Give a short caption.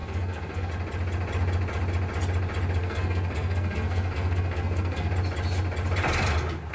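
Powertrac ALT 4000 tractor's three-cylinder diesel engine running through a freshly fitted 60-55 silencer, a steady low throb.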